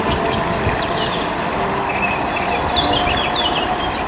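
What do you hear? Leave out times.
Several songbirds chirping and whistling in quick short phrases over a steady rush of water spilling through a small concrete weir.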